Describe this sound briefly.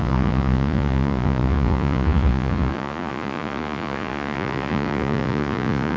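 Outdoor traffic ambience from a nearby road: a steady wash of passing vehicles.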